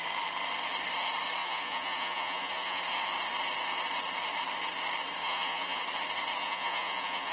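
Electric blender running steadily at full speed, blending eggs and oil into mayonnaise: an even whir over a constant low motor hum.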